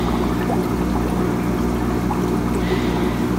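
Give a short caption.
Steady low hum with a faint, even trickle of water over it, unchanging throughout.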